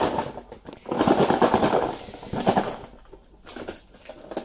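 Pieces of fried popcorn chicken clattering inside a closed plastic food container as it is shaken to coat them in seasoning powder: a fast rattle that stops about two and a half seconds in. A few quieter clicks of plastic follow as the container is handled.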